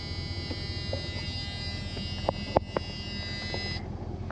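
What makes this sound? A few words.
warning buzzer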